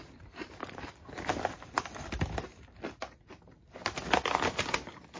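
Thick Kettle Brand potato chip bag crinkling as it is opened wide and handled, with a run of dense crackling about four seconds in.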